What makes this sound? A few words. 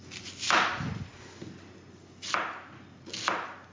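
knife chopping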